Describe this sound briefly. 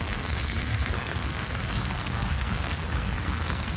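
Steady rain falling on trees, grass and wet paths, an even hiss with a low rumble underneath.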